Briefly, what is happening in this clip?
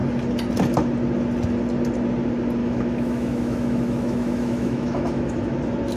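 Sounds of eating battered fried shrimp by hand: the crust is pulled apart and chewed, giving a scatter of small crackles, clicks and soft wet squishes. A steady low hum runs underneath.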